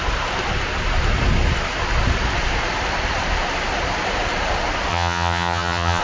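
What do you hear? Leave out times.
Steady rain falling, a continuous even hiss.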